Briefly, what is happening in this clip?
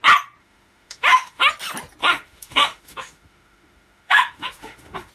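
Husky puppy barking in short, sharp barks that come in quick clusters of a few at a time.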